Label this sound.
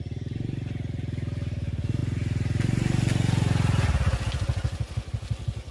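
engine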